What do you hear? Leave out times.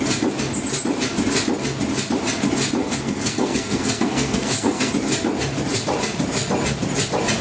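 Kromhout 2H3 marine diesel engine running steadily, with a loud, even, rapid knocking beat.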